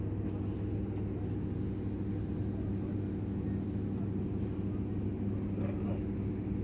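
Steady low hum of a standing diesel passenger train's engines idling, several even tones held without change.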